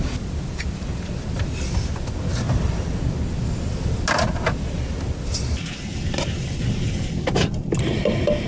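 Dishes and kitchen fittings being handled while tidying a campervan kitchen: one loud sharp knock about halfway through, then a few quick clicks and clatters near the end, over a low steady rumble.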